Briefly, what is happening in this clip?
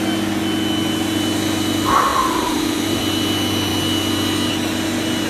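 Hoover S3765 WindTunnel bagless vacuum's motor running with a steady whine, its clogged filter just cleaned.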